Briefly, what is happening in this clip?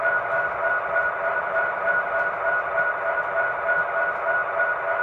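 Model O-gauge diesel locomotive's onboard sound system playing its diesel idle sound.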